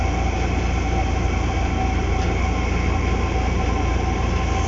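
Steady low hum and hiss of background room noise, even throughout, with no distinct events.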